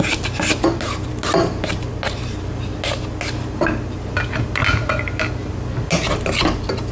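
A plastic spatula and a wooden turning stick scrape and knock against a stainless steel saucepan as stiff pounded yam dough is scraped down from the sides. The knocks and scrapes come irregularly, about one or two a second.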